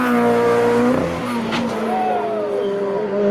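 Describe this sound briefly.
Rally cars on a tarmac stage driven hard, engines revving up and dropping through gear changes, with tyre squeal. It comes as several separate passes, broken by abrupt cuts.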